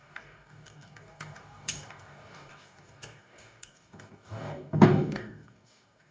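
Scattered small clicks and taps of hands handling plastic and rubber parts while fitting the carburettor pipe and gasket on a chainsaw. About five seconds in comes a louder, brief scraping rustle.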